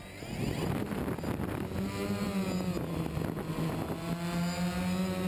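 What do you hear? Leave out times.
Quadcopter's electric motors and propellers: a faint high whine.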